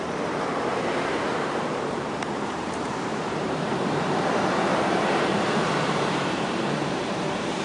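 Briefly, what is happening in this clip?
Road traffic passing on a street.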